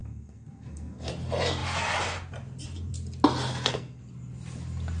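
Hands rubbing and pressing raw pizza dough onto a wire microwave rack, in two spells of scratchy rubbing, with a sharp knock about three and a half seconds in. A low steady hum runs underneath.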